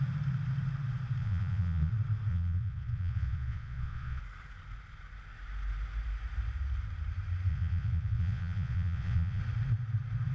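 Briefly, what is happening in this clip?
Wind rumbling on a GoPro's microphone during a fast ski run, with the hiss of skis sliding on groomed snow.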